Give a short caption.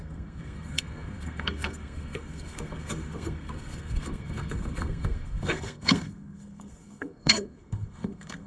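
Steel fittings and wrenches clicking and scraping as hose fittings are threaded into a new winch hydraulic pump and tightened with a pipe wrench and a combination wrench.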